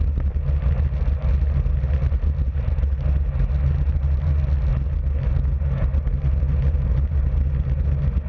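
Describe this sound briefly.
Steady wind rumble on a bicycle-mounted camera's microphone while riding at about 31 to 38 km/h, with road noise underneath.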